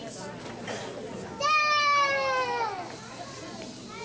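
Low chatter of a crowd of children and adults. About one and a half seconds in comes a child's loud, high-pitched, drawn-out call that slides slowly down in pitch over more than a second.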